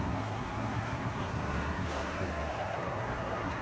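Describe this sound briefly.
Steady low rumble of truck and car engines as flatbed tow trucks roll through the intersection one after another.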